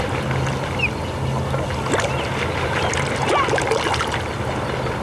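Water splashing and trickling, with a cluster of sharper splashes about two to four seconds in, a few brief chirps and a steady low hum.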